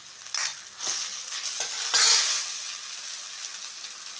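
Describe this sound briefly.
Slotted steel spatula scraping and tapping a kadai while mashed cooked rice is stirred into a hot oil tempering, with many sharp clicks and scrapes.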